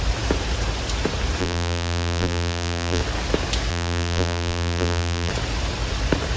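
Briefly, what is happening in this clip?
Heavy monsoon rain pouring steadily: a dense, even hiss dotted with many sharp taps of single drops striking close by, over a low rumble.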